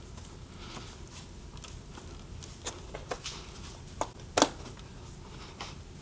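Hands working an intake hose and metal spring hose clamp back onto a throttle body: soft rubber and plastic handling noises with a few sharp clicks, the loudest about four and a half seconds in, over a low steady hum.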